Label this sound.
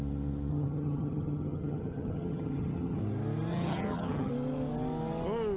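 motorcycle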